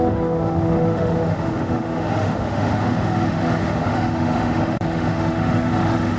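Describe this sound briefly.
Claas Jaguar 830 self-propelled forage harvester working under load: a steady engine and chopper hum with a dense rush of chopped grass blown through the spout into the trailer.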